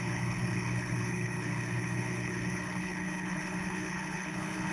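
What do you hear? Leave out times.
NASCAR race vehicle's V8 engine running at speed on the track, heard from inside the cockpit as a loud, steady drone.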